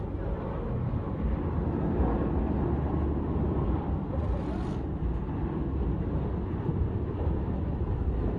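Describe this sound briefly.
Twin-engine jet airliner on final approach.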